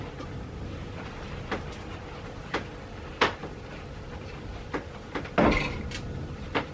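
Sheet-steel sill panel being bent by hand around a steel tube former: scattered clicks and knocks as the metal shifts against the tube and locking clamps, the loudest a heavier knock with a short ring about five seconds in.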